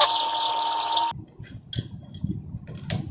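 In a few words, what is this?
power tool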